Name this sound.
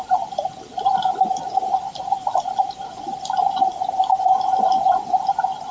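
underwater ambience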